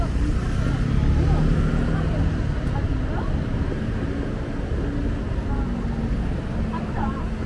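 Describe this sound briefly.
City street ambience.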